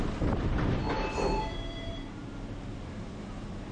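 A metal-framed shop door being pushed open, squealing and rattling for about a second and a half before the noise dies away.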